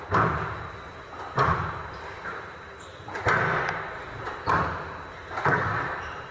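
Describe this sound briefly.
Squash rally.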